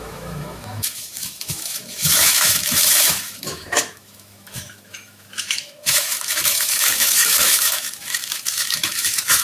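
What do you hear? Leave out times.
Clear plastic stretch wrap being pulled, torn and crinkled off a cardboard box, in irregular bursts of rustling with short pauses between them.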